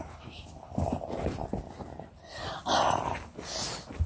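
A child's growling and breathy hissing noises voicing plush toy lions fighting, with light rustles and taps of the plush toys handled close to the microphone; the loudest is a breathy burst about three seconds in.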